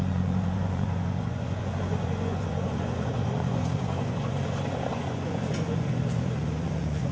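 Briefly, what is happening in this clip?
Off-road 4x4 vehicle engine running steadily at a low, even speed.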